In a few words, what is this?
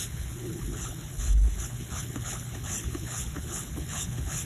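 pencil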